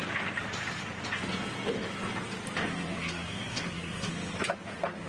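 Hydraulic excavator's diesel engine running steadily at demolition work, with scattered metallic clanks and knocks of the machine and debris several times through.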